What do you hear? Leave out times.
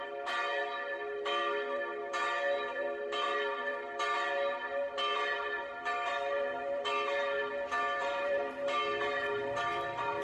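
Two historic church bells, tuned b′ and d″, ringing together in full peal to call to mass. Their strikes come in a steady train, each note ringing on into the next.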